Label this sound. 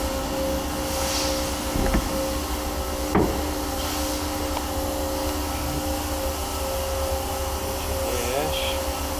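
machine hum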